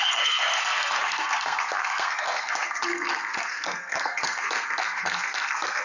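Spectators clapping, many hands at once, at an ice hockey rink. A shrill, wavering high tone stops within the first second.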